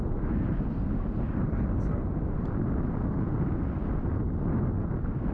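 Loud, steady wind rushing over the microphone of a camera carried in flight under a tandem paraglider, with two faint ticks about one and a half seconds in.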